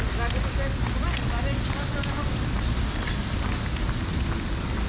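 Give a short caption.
Outdoor ambience on a walk: a steady low rumble, with people's voices in the background, frequent light clicks, and a few faint short high chirps.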